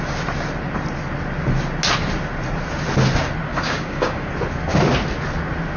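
Cardboard boxes being handled and set down: a few separate dull thumps, the loudest about two and a half and four and a half seconds in, over a steady low hum.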